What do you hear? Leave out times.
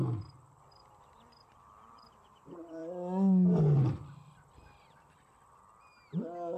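Male African lion roaring: three long roars, each falling in pitch.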